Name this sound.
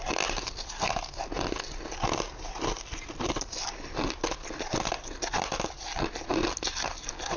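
ice crunching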